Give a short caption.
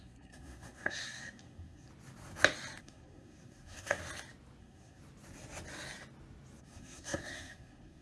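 Knife slicing a tomato into rounds on a wooden cutting board.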